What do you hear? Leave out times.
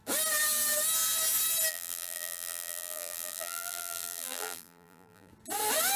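Corded oscillating multi-tool cutting into the drywall.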